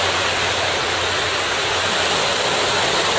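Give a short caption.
Steady rushing wash of small waves and sea water around the people and kayak, an even, unbroken noise.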